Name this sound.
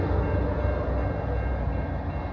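passenger train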